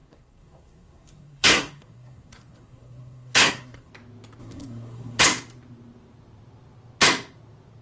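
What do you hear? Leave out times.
KWA KZ.61 Skorpion gas blowback airsoft submachine gun, running on green gas, firing single semi-auto shots.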